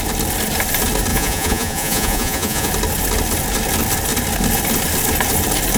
geldzählmaschine, direktmikrophonierung
Vorgang 03
soundmap nrw - sound in public spaces - in & outdoor nearfield recordings